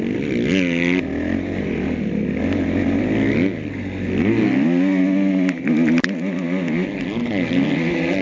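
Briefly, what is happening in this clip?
Motocross bike engine heard on board while riding, revving up and down with the throttle.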